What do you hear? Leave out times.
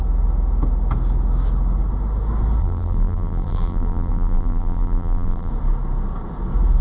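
Ford Bronco crawling along a rocky dirt trail, heard from inside the cab: a steady low engine and road rumble.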